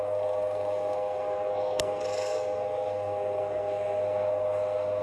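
Table fan motor, blade removed, humming steadily on mains power; its capacitor has failed, the fault that makes it hum and vibrate. A single sharp click about two seconds in.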